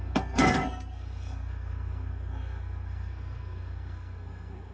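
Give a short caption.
Steel load-securing chain and hooks clinking and rattling as they are handled on a trailer deck, in scattered single clinks.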